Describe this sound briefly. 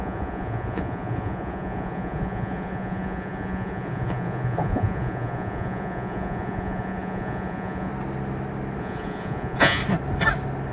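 Car cabin noise while driving at speed: a steady engine drone over road and tyre rumble.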